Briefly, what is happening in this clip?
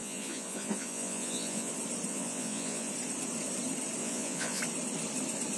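A steady low engine-like drone, with a faint high hiss over it and a few soft knocks or splashes of water.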